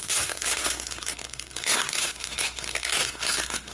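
Small clear plastic zip-lock bags of diamond-painting drills crinkling as they are handled, in irregular rustles with a few sharper crackles, the loudest about two seconds in.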